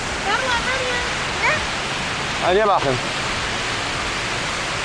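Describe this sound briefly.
The Rain Vortex, a tall indoor waterfall, pouring through the roof into its basin: a constant, even rush of falling water.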